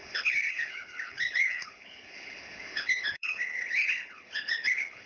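Birds chirping and calling in short, repeated bursts over a steady background noise, with a brief cut in the sound about three seconds in.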